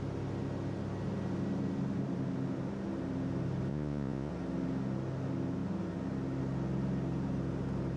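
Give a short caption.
The twin Pratt & Whitney R-1830 radial engines of a C-47 droning steadily in cruise climb, heard from inside the cabin.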